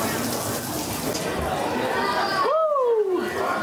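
Heavy rain pouring down around a covered walkway, a steady hiss with a crowd murmuring under it. About two seconds in it cuts off suddenly to an indoor queue, where a single voice slides down in pitch and crowd chatter follows.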